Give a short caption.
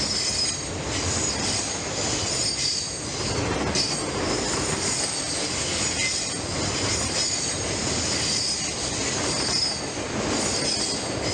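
CSX freight train's cars rolling steadily past, the steel wheels giving a continuous high, wavering squeal over the rumble of the train.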